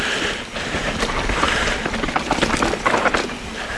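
Wind rushing over a chest-mounted action camera's microphone as a mountain bike rolls down a dirt trail, with tyre rumble and a run of rattles and clicks from the bike over rough ground about halfway through.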